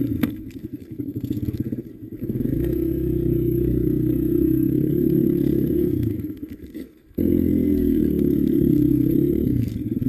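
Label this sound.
dirt bike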